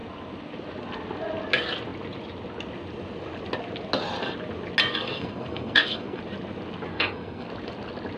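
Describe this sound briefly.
Thick curry simmering and bubbling in a wok.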